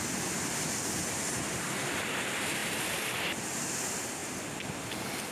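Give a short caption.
Sea waves breaking and washing over shoreline rocks.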